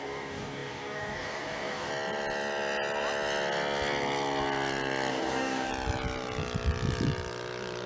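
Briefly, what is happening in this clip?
Engine of a radio-controlled model biplane running in flight, its pitch slowly dipping and rising as the plane moves across the sky.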